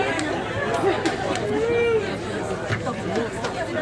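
Indistinct chatter: several people on stage and in the audience talking at once, with no single clear voice.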